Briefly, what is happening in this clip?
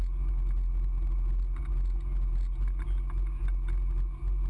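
Triumph TR6's fuel-injected straight-six engine running at a steady pitch.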